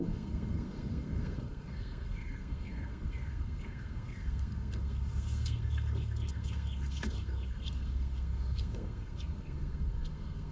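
A bird singing: a run of about six falling whistled notes, then a quicker string of short notes, over a steady low hum. A single sharp click comes a little past halfway.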